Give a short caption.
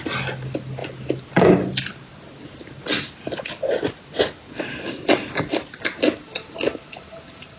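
A person chewing food with the mouth closed: an irregular run of soft clicks and smacks.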